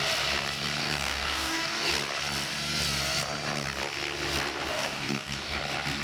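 Compass 7HV electric RC helicopter flying 3D aerobatics: a steady rotor buzz and motor whine that rise and fall in pitch as the blades are loaded and unloaded.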